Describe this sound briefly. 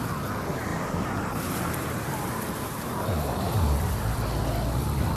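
Dark ambient horror soundscape.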